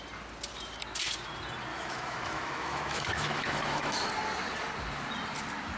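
A wooden gate's latch clicks about half a second in, then outdoor ambience with a swell of noise in the middle and faint bird chirps.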